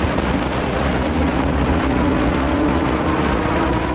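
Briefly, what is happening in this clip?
F1000 race car's 1000 cc motorcycle-derived engine at racing speed, heard onboard over heavy wind rush.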